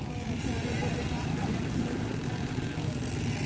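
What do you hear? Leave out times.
Many motorcycle and scooter engines running together as riders idle and move along the street, a steady dense rumble with people's voices mixed in.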